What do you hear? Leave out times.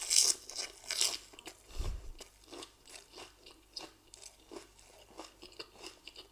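A person chewing crunchy raw greens and green papaya salad wrapped in lettuce, with many irregular crisp crunches.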